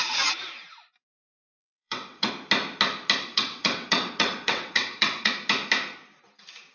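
Hammer striking a wood chisel about three times a second, chipping the bark off the live edge of a board, after a short burst of noise at the start fades out.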